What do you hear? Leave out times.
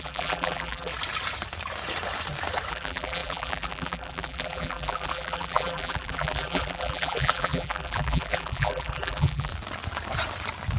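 Rain falling steadily on shallow floodwater and grass, a dense patter of drops, with occasional splashes as hands and feet stir the water.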